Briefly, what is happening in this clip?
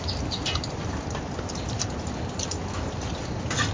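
Eating sounds around a shared metal tray of chicken curry: small clicks and smacks of hands and a spoon against the metal.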